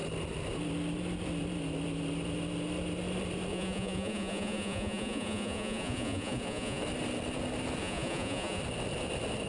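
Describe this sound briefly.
Rally car engine heard on board under hard acceleration, its revs climbing through each gear and dropping at the shifts.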